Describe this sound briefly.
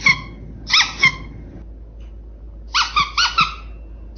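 A squeaky toy ball squeaking in quick runs.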